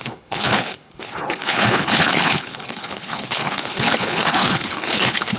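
Clear plastic bags crinkling as a hand rummages through a cardboard box of bagged doll wigs. The crinkling comes in irregular bursts and starts a moment in.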